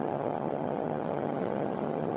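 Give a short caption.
Waves breaking and washing up a shingle beach: a steady, low wash of surf noise with no distinct bird calls standing out.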